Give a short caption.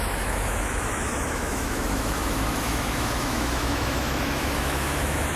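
A steady rush of distant road traffic with a low rumble, swelling slightly for a while before easing off.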